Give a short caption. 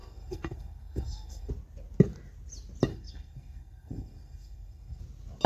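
Hands scraping and scooping loose soil and grit out of a small hole in dry, stony ground, making scattered small knocks and scrapes at an uneven pace.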